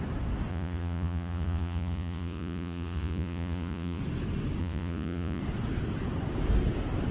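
Low, steady rumble of wind on the microphone mixed with ocean surf.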